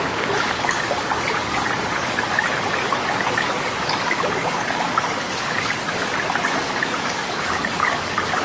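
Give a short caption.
Shallow brook babbling steadily over stones: a continuous trickling rush dotted with many small plinks and splashes.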